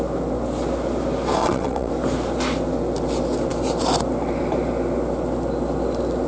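Room tone: a steady low hum, broken by a few small clicks or knocks, the sharpest about one and a half seconds in and a smaller cluster about four seconds in.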